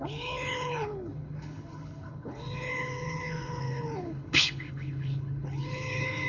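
A white-and-tabby stray domestic cat meowing three times, each call a long drawn-out meow of one to two seconds that bends down in pitch at its end. A single sharp click sounds between the second and third meows.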